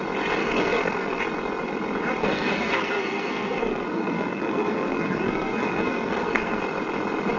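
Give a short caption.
Television broadcast sound.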